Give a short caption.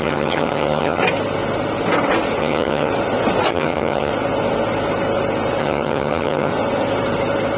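JCB 3DX backhoe loader's diesel engine running steadily under hydraulic load while the backhoe digs and dumps soil. Scattered short knocks and clanks from the working arm and bucket.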